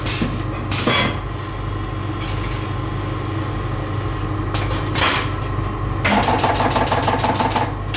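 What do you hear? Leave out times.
Automatic pouch packaging machine running: a steady motor hum.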